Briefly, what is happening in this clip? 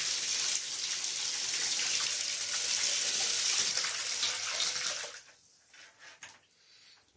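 Submerged electric bilge pump running and working, churning out a steady rush of water with a faint low motor hum.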